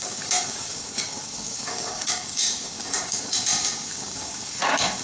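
Scattered light clinks and knocks of metal utensils and cookware on a hot grill, with a louder clatter near the end, over a faint steady hiss of beet pieces starting to roast.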